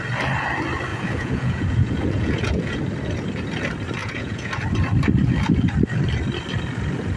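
Engine of a small open sightseeing train running steadily as it rides along, with irregular knocks and rattles from the moving carriage.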